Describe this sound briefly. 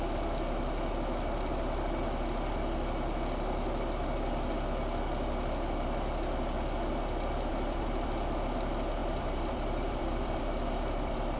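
A 2015 Cummins ISX15 inline-six diesel idling steadily.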